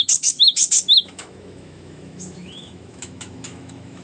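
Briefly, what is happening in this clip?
Cinereous tit (gelatik batu) singing.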